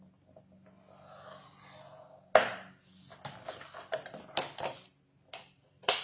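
A bone folder scraping along the scoring groove of a paper trimmer, scoring kraft cardstock, followed by a run of sharp clicks and knocks as the card and the plastic trimmer board are lifted and shifted about.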